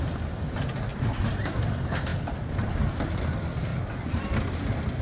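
Kiddie race-car ride spinning: a steady low rumble of the small cars running round on the deck, with scattered clicks and knocks.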